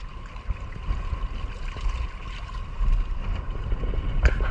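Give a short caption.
Water splashing and sloshing as a wire-mesh fish trap with live fish in it is lifted up against a wooden outrigger boat, with scattered knocks and rattles of the trap against the hull. A steady low rumble of wind and sea runs underneath.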